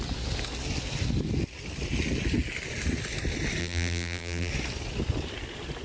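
Wind buffeting the microphone while riding a bicycle: a loud, gusty low rumble, with a hiss rising and fading through the middle.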